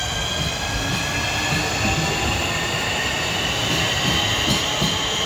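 Southeastern Class 465 Networker electric multiple unit running past at a platform. Its traction motors give a whine of several parallel tones that climbs slowly in pitch as the train gathers speed, over the low rumble and knocking of wheels on the track.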